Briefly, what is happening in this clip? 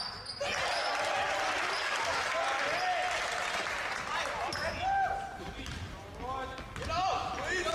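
Basketball dribbled on a hardwood gym floor during play, mixed with shouts from players and spectators.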